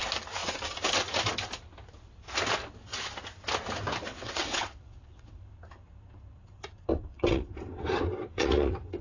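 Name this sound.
packing paper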